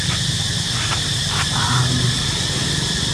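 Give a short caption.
Steady, high-pitched droning of insects.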